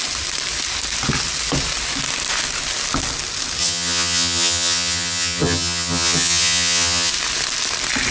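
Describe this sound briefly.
Egg and bread frying in a nonstick pan, a steady sizzle with a plastic spatula scraping and tapping against the pan now and then.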